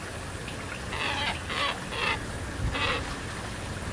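A bird calling: four short calls in quick succession, a little over half a second apart, starting about a second in.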